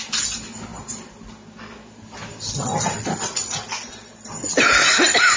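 A puppy making vocal noises during rough tug-of-war play over a rope toy, with scuffling and knocks; louder from about halfway through, with a short sliding cry near the end.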